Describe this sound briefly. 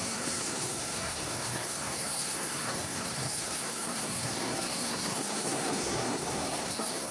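Norfolk Southern freight train led by two GE diesel locomotives.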